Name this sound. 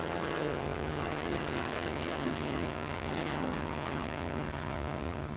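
jet airliner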